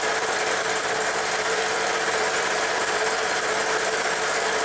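Film projector running: a steady, fast mechanical clatter of the film-advance mechanism with a constant hum.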